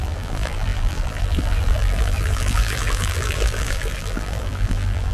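Water of a stone garden fountain trickling and splashing steadily, strongest about halfway through and thinning toward the end.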